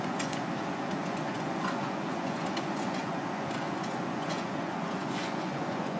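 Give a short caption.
Steady background rumble, with scattered small clicks and taps from a knife and hands working a fish fillet on a plastic cutting board.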